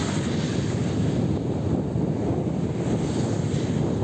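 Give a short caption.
Steady, loud rushing rumble of wind buffeting a phone microphone in a rainstorm, heaviest in the low range and fluttering constantly.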